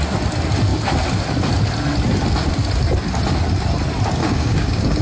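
Steady low rumble of a children's roller coaster train running along its track.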